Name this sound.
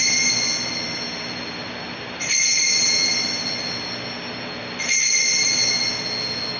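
bell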